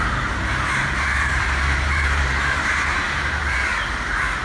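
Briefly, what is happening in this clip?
A large flock of crows cawing all at once in a dense, unbroken chorus of overlapping calls.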